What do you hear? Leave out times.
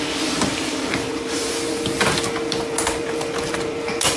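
A cat's claws clicking and scratching on a corrugated-cardboard scratching tower as the cat climbs it: a run of sharp clicks.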